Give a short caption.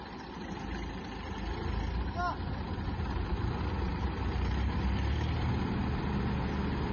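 Tractor diesel engines, a Massey Ferguson 9500 and a New Holland 3032, working hard under load while trying to tow a tractor bogged in deep mud.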